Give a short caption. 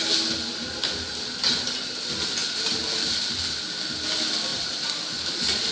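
Meat sizzling on a steel teppanyaki griddle with a steady hiss, while metal spatula and fork click and scrape against the hot plate several times.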